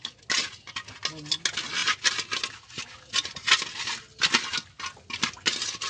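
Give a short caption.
Hands scrubbing tilapia in salt in a metal bowl: rapid, gritty rubbing strokes.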